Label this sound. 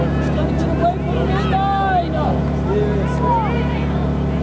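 shouting voices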